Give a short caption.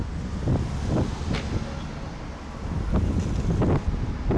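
Fireworks going off.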